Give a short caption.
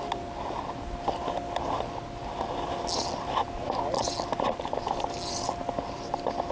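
Close handling noise from a fly rod and line.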